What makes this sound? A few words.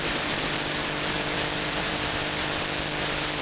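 radio static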